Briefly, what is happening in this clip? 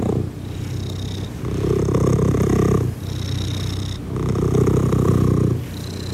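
Domestic cat purring softly, the purr swelling and fading with each breath in slow, regular pulses.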